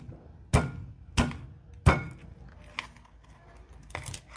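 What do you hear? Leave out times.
Chef's knife splitting a spiny lobster on a wooden cutting board: separate sharp knocks and cracks as the blade goes through the shell and hits the board.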